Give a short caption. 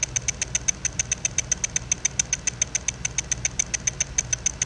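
Failing 2.5-inch hard drive inside a Mac mini, picked up by a phone resting on the case: steady, regular ticking over a low hum. The ticking is the read head moving back and forth, hunting for a track it can no longer read on a damaged platter.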